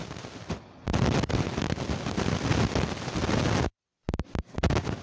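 Strong thunderstorm wind buffeting the microphone: a loud rushing noise that starts abruptly about half a second in, then breaks up into short bursts and cuts off to silence near the end.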